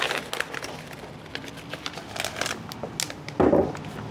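Plastic vacuum-sealer bag crinkling as it is handled with sliced meat and marinade inside, with a dull thump about three and a half seconds in.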